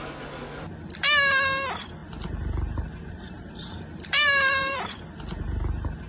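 Domestic calico cat meowing twice, about three seconds apart: two high-pitched, drawn-out whiny meows. Each meow is followed by a muffled low rumble.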